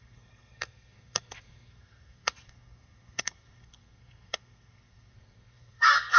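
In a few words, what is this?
crow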